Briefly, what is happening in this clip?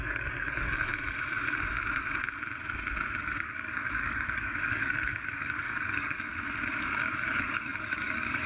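Steady underwater noise picked up by a camera in a waterproof housing: a continuous even drone and hiss that does not change for the whole stretch.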